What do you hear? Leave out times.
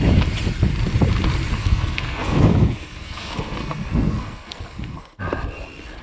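YT Industries Capra enduro mountain bike riding fast down a dirt forest trail. Wind buffets the camera microphone, and tyres rumble over the dirt while the bike rattles and knocks over bumps.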